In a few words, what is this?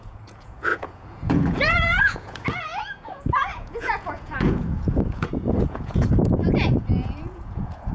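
basketball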